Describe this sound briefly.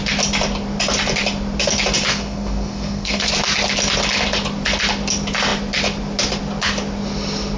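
Typing on a computer keyboard: runs of rapid keystrokes broken by short pauses, over a steady low hum.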